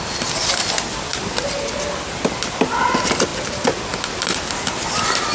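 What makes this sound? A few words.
kindling fire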